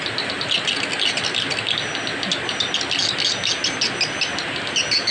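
Recorded swiftlet calls played through two horn tweeters on a swiftlet-house amplifier: rapid, high, twittering chirps of a swiftlet lure call, growing denser near the end.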